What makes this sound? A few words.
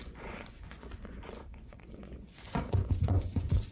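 kitten play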